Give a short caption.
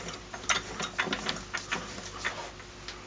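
Irregular light metallic clicks and ticks from a metal lathe's chuck and headstock as the chuck is turned by hand, over a faint steady hum.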